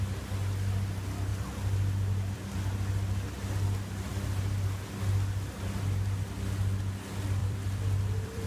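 Motorboat engine running steadily at cruising speed, a low drone that swells and dips about once a second, over the rush of water churning along the hull.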